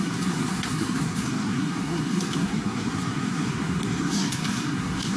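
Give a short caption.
A steady low hum, like a running engine, held at an even level, with scattered faint clicks and crackles over it.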